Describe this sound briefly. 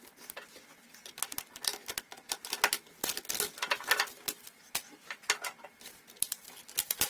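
Irregular clicks, taps and scrapes of a Hasee Slikroad Q310N laptop being taken apart by hand on a wooden bench: the keyboard pried up with a small tool and plastic and metal parts lifted and set down, with a few louder scraping sounds.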